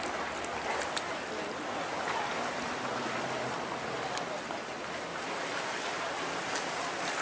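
Steady wash of small waves and lapping water in a shallow bay, with faint distant voices.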